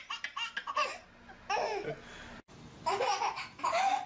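A baby belly-laughing in quick, evenly spaced bursts, then, after a sudden break about two and a half seconds in, more bursts of laughter.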